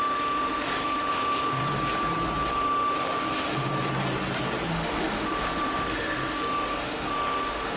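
Wall rendering machine running with a steady mechanical whir and a constant high whine over a low hum.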